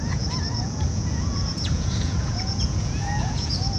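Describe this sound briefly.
Forest ambience.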